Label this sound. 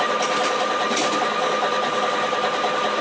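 motor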